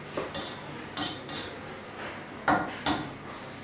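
Spatula stirring rice in a nonstick cooking pot: scraping and light knocks against the pot, with two louder knocks a little under three seconds in.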